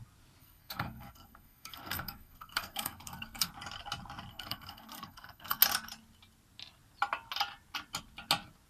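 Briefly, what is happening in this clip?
Socket ratchet wrench clicking in fast runs as it turns a car's wheel nuts, stopping and starting between strokes.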